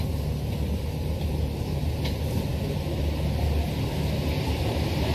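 Steady low rumble of rubber-tyred Paris Metro Line 1 trains in a tunnel, with another train approaching on the adjacent track.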